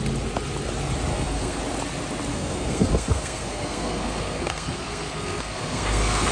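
Outdoor HVAC condensing unit running in heavy rain: a steady low hum, louder near the end, under the hiss and patter of rain. Its running sound is one that does not sound good.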